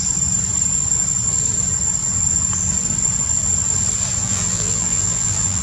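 Insects trilling in one steady high-pitched tone, with a low rumble underneath.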